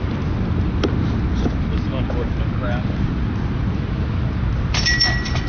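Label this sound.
squeal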